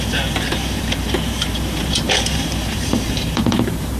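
Scattered light clicks and clinks of tableware at a restaurant table over a low steady hum: a pair about two seconds in, one a second later, and a quick cluster of three or four near the end.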